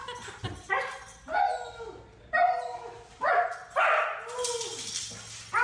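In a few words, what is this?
dog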